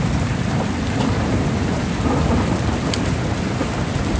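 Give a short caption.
Heavy rain hissing steadily through a thunderstorm, with low rolls of thunder.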